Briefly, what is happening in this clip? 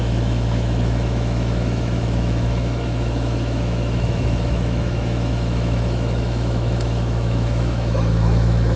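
Steady low hum of bees foraging in the blossoms of a flowering tree.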